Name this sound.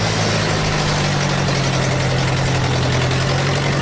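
skid steer engine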